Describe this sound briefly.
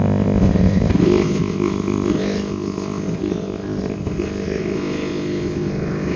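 Dirt bike engine under way, its pitch rising and falling again and again as the throttle is opened and closed through the gears. It holds steadier for a while.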